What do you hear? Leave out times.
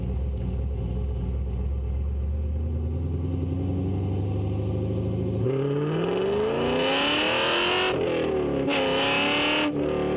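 1998 Camaro's LS1 V8 exhaust heard from beneath the car while driving.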